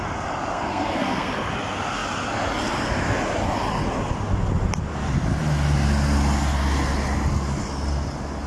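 Road traffic noise from cars on a multi-lane road. About five and a half seconds in, a car passes close by and its low engine and tyre hum swells for a couple of seconds, then fades.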